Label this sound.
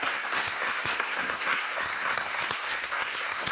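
applause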